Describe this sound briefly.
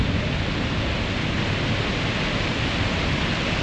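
Water spilling over the granite steps of a reflecting-pool cascade, a steady splashing rush.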